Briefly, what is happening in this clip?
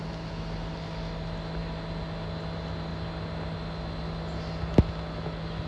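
Steady mechanical hum and hiss.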